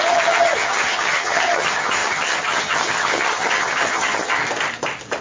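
Audience applauding, with a few voices cheering in the first couple of seconds. The applause dies away near the end.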